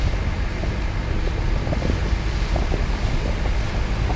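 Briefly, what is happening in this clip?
Car driving on a wet road, heard from a camera mounted on its roof.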